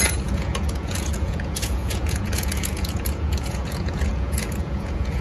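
Hands rustling a clear plastic bag and handling an HDMI cable, with scattered small clicks and taps, over a steady low hum.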